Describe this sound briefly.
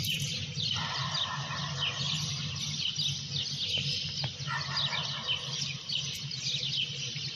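Many small birds chirping rapidly and continuously.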